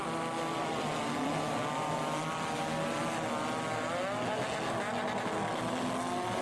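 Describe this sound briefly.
Engines of several demolition derby cars revving hard at once, their pitches rising and falling as they push and ram through the mud.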